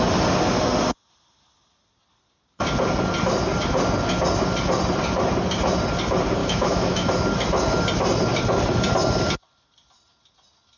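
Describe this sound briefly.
Pneumatic poultry-cage mesh welding machine running.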